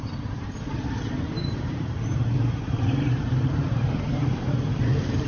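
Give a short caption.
Motorcycle engine running steadily on the move, a constant low hum under road noise.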